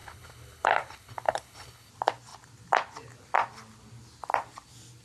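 Tie-dye silicone push-pop fidget toy: bubbles pressed in one at a time from the loud side, giving about nine sharp pops at uneven spacing, the last about a second before the end.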